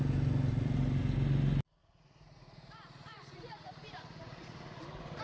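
Street sound: a motor vehicle engine running steadily with a low hum, cut off abruptly about one and a half seconds in. Voices and chatter then fade back in and grow louder.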